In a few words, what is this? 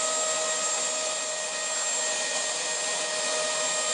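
jet engine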